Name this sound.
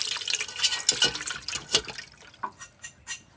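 pouring water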